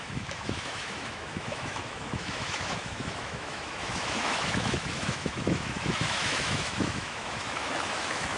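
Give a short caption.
Wind buffeting the microphone over the wash of waves on open water.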